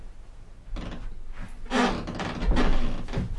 Sound effects > Objects / House appliances
People interaction noise - 7
A series of me recording multiple takes in a medium sized bedroom to fake a crowd. Clapping/talking and more atypical applause types and noises, at different positions in the room. Here interacting with different objects and stuff. Recorded with a Rode NT5 XY pair (next to the wall) and a Tascam FR-AV2. Kind of cringe by itself and unprocessed. But with multiple takes mixed it can fake a crowd. You will find most of the takes in the pack.
FR-AV2, indoor, Interaction-noise, noise, noises, NT5, objects, person, presence, Rode, room, solo-crowd, stuff, Tascam, XY